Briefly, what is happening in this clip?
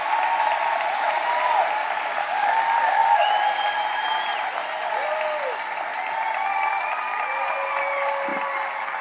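Large audience applauding and cheering, with whoops and shouts over the clapping. The ovation is loud for most of its length.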